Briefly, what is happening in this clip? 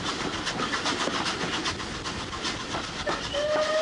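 Steam-hauled train running, heard from one of its carriages: a steady rumble with rail clatter.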